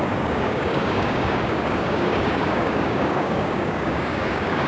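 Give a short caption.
Steady rush of wind on the camcorder microphone over water moving past a boat out on open harbor water.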